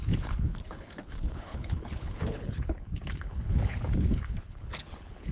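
Wind rumbling on the microphone, with irregular clicks, knocks and rustles of fishing gear being handled in an open car boot.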